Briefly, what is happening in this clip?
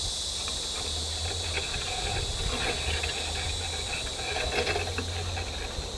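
Steady chorus of crickets and other insects, a continuous high trilling buzz.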